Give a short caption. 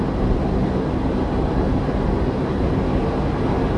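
Car driving at motorway speed, heard from inside the cabin: a steady drone of engine, tyres and wind.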